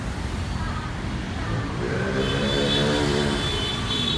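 City street traffic: a steady rumble of engines, with one vehicle's engine rising and then falling in pitch as it passes about halfway through.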